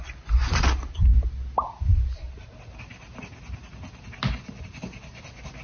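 A few soft thumps, then one short plop with a falling pitch about one and a half seconds in, and a small click later on.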